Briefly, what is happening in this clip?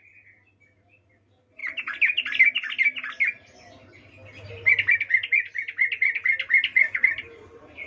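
Yellow-vented bulbul singing.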